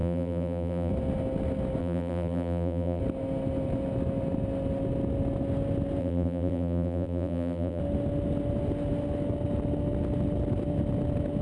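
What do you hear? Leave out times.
Motorcycle engine running steadily at cruising speed.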